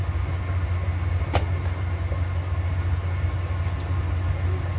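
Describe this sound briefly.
Steady low mechanical hum, with a few faint knocks.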